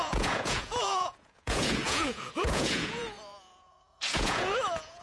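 Pistol gunfire from a film soundtrack: several loud shots in three clusters, each with an echoing tail. Men cry out and groan in pain between the shots as they are hit.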